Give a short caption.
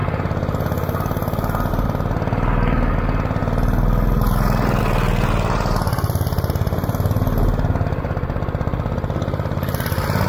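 Predator 212 single-cylinder four-stroke engine on a small swamp-runner surface-drive motor running steadily at cruising throttle, pushing the boat through the water.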